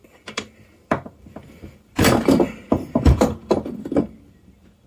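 Metal parts of an old breast drill clicking and knocking as it is taken apart and laid down on a wooden workbench: a few light clicks, then a cluster of louder knocks and clatter about two seconds in.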